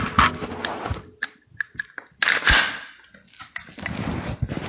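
An AR-15-style 5.56 carbine being cleared: sharp metallic clicks and clacks as its action is worked, the loudest about two and a half seconds in. Rustling as the rifle is handled comes near the end.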